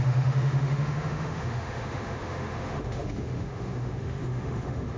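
Light single-engine aircraft's piston engine and propeller droning steadily, heard from inside the cockpit during landing and rollout. The drone drops in level about two seconds in, as power comes off.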